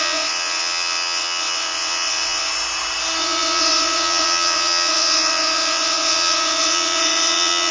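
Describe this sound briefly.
Vitals Master EU2035JMcs rotary engraver running with a steady high-pitched whine as its fine bit engraves letters into a laminated wooden board, the pitch wavering slightly now and then.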